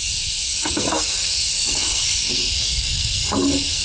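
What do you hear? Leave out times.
Claw hammer nailing wooden boards of a pigeon nest box.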